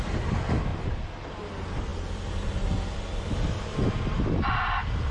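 Volvo EWR150E wheeled excavator's diesel engine running steadily, with a few low knocks, and its warning alarm starting to beep near the end: two short beeps.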